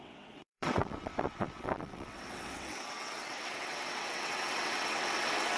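Sanyo split-system outdoor condensing unit running, its fan giving a steady rush of air that grows gradually louder, after a few knocks and clicks about a second in.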